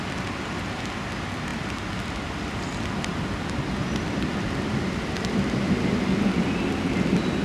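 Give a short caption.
Steady outdoor rain falling.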